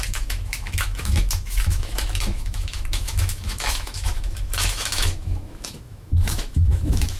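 Foil trading card pack crinkling and tearing as it is pulled open by hand, a quick run of crackles. Near the end there are a few dull knocks.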